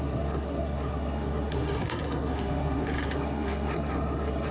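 Steady low machine hum in the room, with a couple of light clicks from hard plastic model kit parts being handled.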